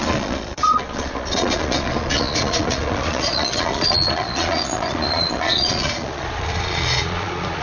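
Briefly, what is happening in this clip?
Large Caterpillar crawler bulldozer clearing brush: the diesel engine runs under load while the steel tracks clank and squeak.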